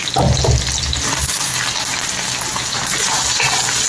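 Garlic and sliced green chillies sizzling in hot oil in a kadhai. There are dull knocks, and the sizzle grows louder near the end as sliced ivy gourd (kundru) is slid from a wooden board into the pan.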